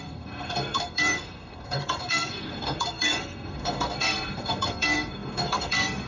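Railroad wigwag crossing signal in operation: its bell is struck about once a second as the banner swings, each strike ringing briefly, with lighter mechanical clicks in between.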